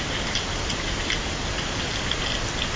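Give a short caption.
Underwater recording through a Water Wolf inline camera lying on the seabed.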